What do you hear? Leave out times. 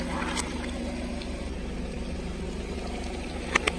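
Car engine idling steadily.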